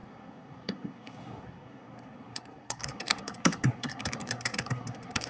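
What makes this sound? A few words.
keyboard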